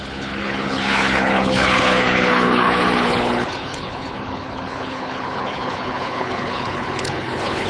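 Small motorcycle's engine running as it rides up close and passes, growing louder with its pitch sliding down slightly as it goes by. It cuts off abruptly about three and a half seconds in, leaving a steadier, quieter engine hum.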